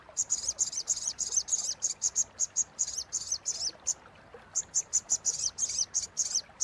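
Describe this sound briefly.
A sogon (sogok ontong) sunbird's crecetan: bursts of very fast, high-pitched chattering.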